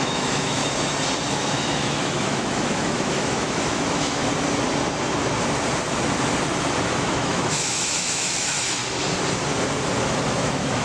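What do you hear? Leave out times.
Haas VF-3SS CNC vertical mill running: a loud, steady machine hum with several held tones.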